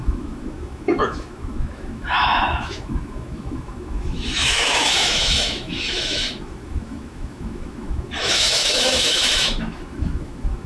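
A person breathing heavily close to the microphone: a few noisy exhalations, the two loudest about four and a half and eight and a half seconds in.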